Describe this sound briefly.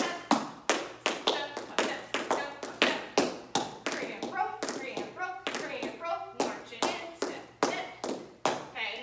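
Tap shoes striking a hard studio floor in quick, rhythmic runs of taps as a tap routine is danced.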